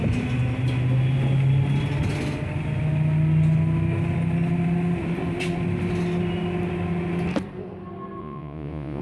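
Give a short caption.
Engine and cabin noise of a city bus heard from inside while it drives through traffic, the engine note rising and falling with speed and gear changes.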